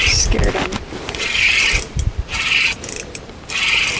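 Short rasping scrapes repeating about once a second, with a single low knock about half a second in.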